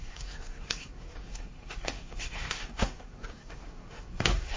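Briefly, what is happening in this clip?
Paper inner sleeves being slid out of the pockets of a cardboard gatefold LP jacket: paper rustling and scraping against card, with sharp clicks and taps from the handling scattered through.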